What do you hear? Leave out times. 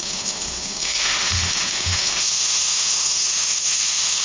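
Scallops searing in hot oil in a stainless steel skillet.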